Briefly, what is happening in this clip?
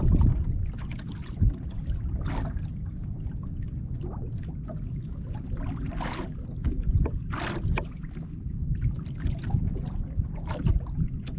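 Wind rumbling on the microphone and water lapping against a small drifting outrigger boat.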